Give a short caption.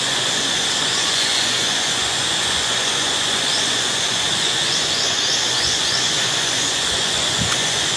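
Steady outdoor forest ambience carried by a continuous high insect drone.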